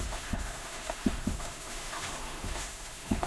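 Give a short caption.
Marker pen writing on a whiteboard: a string of faint, short strokes.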